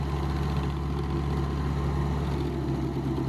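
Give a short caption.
Vermeer 630 stump grinder's air-cooled gasoline engine running steadily.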